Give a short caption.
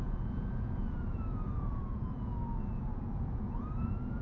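Emergency response car's siren on a 999 run, heard from inside the car.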